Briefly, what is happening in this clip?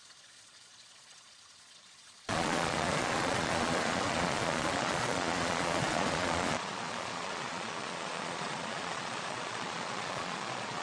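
Stream water rushing and splashing over rocks, a steady rush that jumps abruptly in loudness between shots.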